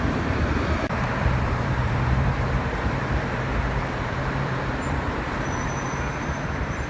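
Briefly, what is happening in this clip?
Steady road traffic noise: cars driving past on a busy multi-lane city street, engines and tyres blending into a continuous rumble.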